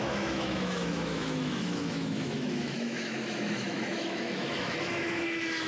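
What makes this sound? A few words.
race car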